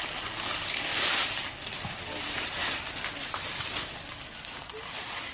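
Rustling of grass and undergrowth, swelling and fading unevenly several times.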